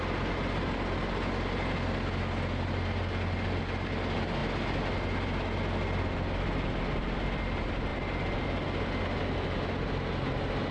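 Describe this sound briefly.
Steady drone of semi-truck diesel engines and trailer refrigeration units running.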